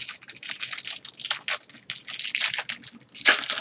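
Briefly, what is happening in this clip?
Trading-card boxes and packs being handled and opened by hand: irregular rustling, scraping and tearing of cardboard and wrappers.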